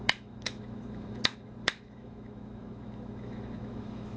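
Line 24 snap fasteners on a leather belt loop being popped open: four sharp clicks within about two seconds, over a steady low hum.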